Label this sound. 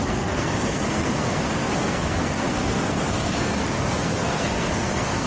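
ambient noise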